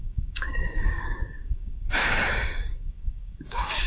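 A man's breathing: a short click and an inhale about half a second in, then a long, heavy sigh about two seconds in, and another breath near the end.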